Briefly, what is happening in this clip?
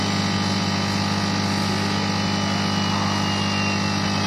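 Laser cutting machine running.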